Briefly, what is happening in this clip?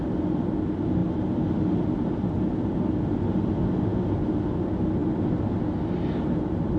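Steady road noise inside a moving car's cabin: tyres on asphalt and the engine making an even, low drone at a constant cruising speed.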